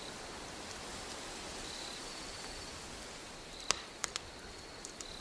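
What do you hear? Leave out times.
Wood fire crackling, with a dozen or so sharp pops scattered through, over a steady rushing hiss of wind.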